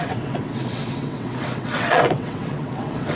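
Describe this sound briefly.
Large kitchen knife cutting raw chicken breast on a plastic cutting board: soft scraping strokes of the blade through the meat.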